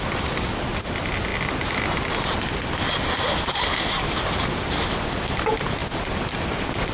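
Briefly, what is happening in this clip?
Evening woodland chorus of insects droning steadily at a high pitch.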